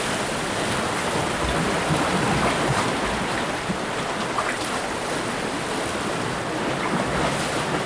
Brimley Rd S, Scarborough, ON, Canada - Waves of Lake Ontario 3
Heavier waves breaking against shoreline rocks.
15 August 2019, ~15:00